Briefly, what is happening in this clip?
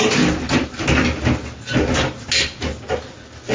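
The plastic grille and light housing of a Broan bathroom exhaust fan is handled and shifted against the ceiling, scraping and knocking.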